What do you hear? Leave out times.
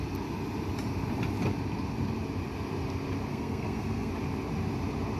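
Hitachi amphibious excavator's diesel engine running steadily under load as the pontoon-tracked machine crawls through the channel, with a few sharp knocks now and then.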